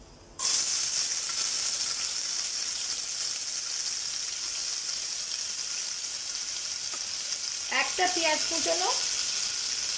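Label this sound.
frying onions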